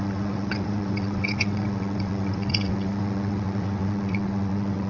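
A steady low hum with a handful of light clicks and taps, the sharpest about two and a half seconds in.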